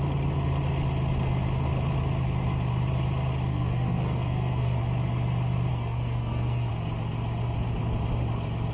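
Buick Regal T-Type's turbocharged, intercooled 3.8-litre V6 idling steadily with the car standing still, a low even hum.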